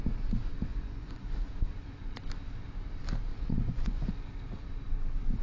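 Gusty wind buffeting the microphone as a fluctuating low rumble, with a few soft thumps and rustles scattered through it.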